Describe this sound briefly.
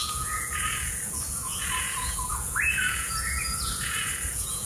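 Several birds calling and chirping, many short repeated calls overlapping.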